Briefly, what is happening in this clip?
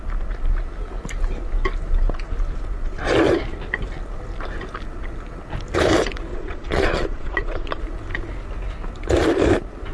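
Close-miked slurping and chewing of wide buckwheat noodle sheets in sauce.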